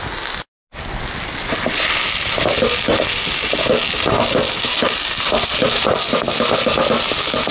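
80/20 ground beef sizzling in hot butter and onions in a small frying pan. From a few seconds in, a wooden spatula scrapes and knocks against the pan as the meat is broken up.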